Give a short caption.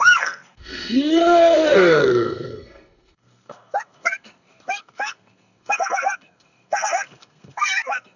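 Wavering, yelping vocal calls.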